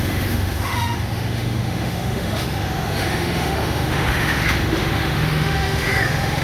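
Steady low motor hum, like a vehicle engine running, with faint voices in the background and a few light knocks.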